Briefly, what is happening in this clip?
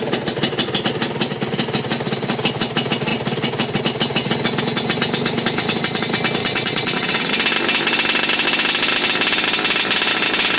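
Suzuki two-stroke underbone motorcycle running through an aftermarket AHM Malaysia racing exhaust.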